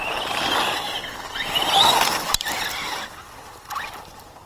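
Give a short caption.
Traxxas brushless electric RC trucks driving on dirt: the motor whine rises and falls as they speed up and slow down, over tyre and dirt noise.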